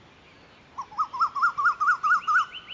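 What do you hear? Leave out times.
Birds calling.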